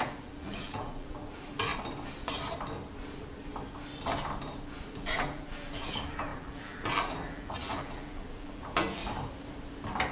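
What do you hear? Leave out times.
Perforated steel ladle stirring and scraping fried cauliflower pieces around a metal kadai, tossing them in the pepper-onion masala to coat.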